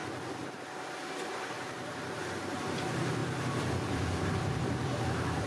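Patrol ship underway: steady rush of wind and churning wake water, with a low engine rumble growing louder from about halfway through and a single sharp knock near the end.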